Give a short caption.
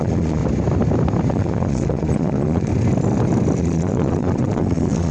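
Wind rushing steadily across the microphone over the low rumble of a pickup truck's engine crawling at low speed over slickrock.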